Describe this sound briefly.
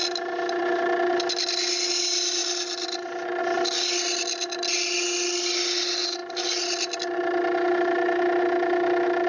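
Makita 9820 electric wet sharpening stone running with a steady motor hum, while a plane iron held in a jig is ground against its coarse 120-grit wheel with a scraping rasp that comes and goes. This is rough grinding to re-establish a bevel that is far from 25 degrees.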